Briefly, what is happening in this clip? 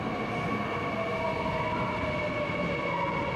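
Seoul Metro Line 3 subway train running into the station, slowing as it passes along the platform.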